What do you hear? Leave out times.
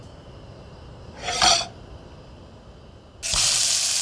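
Sharp knocks and clicks, including a quick run of clicks.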